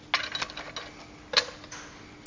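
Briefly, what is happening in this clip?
Socket ratchet clicking as it spins bolts on a tractor clutch assembly: a few single clicks.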